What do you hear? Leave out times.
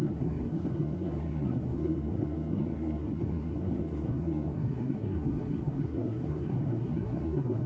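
Steady cabin noise inside a Boeing 737-800 in flight: its CFM56-7B turbofan engines and the airflow over the fuselage make a deep, even rumble, with a faint high steady whine above it.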